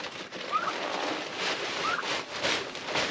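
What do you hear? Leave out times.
Wood shavings being shaken out of a plastic bag onto a coop floor.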